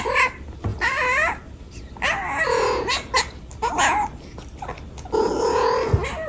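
Domestic cat meowing repeatedly, a string of about six calls that bend up and down in pitch, some short and some drawn out, the longest near the end.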